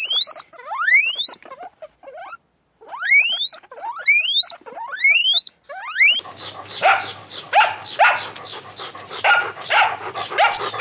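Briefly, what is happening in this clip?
A string of farm and animal calls.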